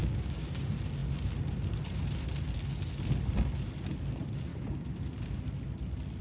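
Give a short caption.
Rain falling on a moving car with low road and engine rumble, heard from inside the cabin, with a few sharp ticks.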